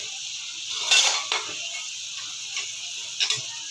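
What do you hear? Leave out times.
Thick spice masala sizzling in oil in a kadai while a metal spatula stirs it, scraping and knocking against the pan again and again. The paste is being fried down after cumin powder went in, and the oil has already begun to separate.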